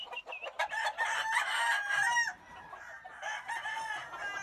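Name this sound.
rooster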